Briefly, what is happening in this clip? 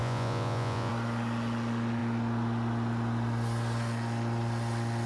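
Spear & Jackson 40V cordless rotary lawnmower running, its electric motor and blade giving a steady, even hum as it cuts grass.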